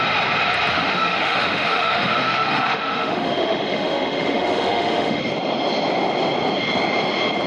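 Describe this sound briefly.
Military jet engines running steadily at taxi power, a high whine over a broad rumble. First comes the single-engine F-35A Lightning II.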